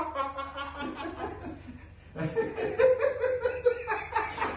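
A man laughing uncontrollably in quick chuckling bursts, pausing briefly a little after two seconds in, then breaking into laughter again. This is a hysterical laughing fit set off during chiropractic treatment.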